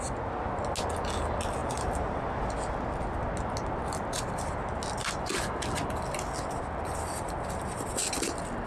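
Small pocket knife slitting the tape on a little cardboard box: a run of light scratchy ticks as the blade cuts, with a few louder sharp clicks in two quick pairs, one a little over halfway through and one near the end.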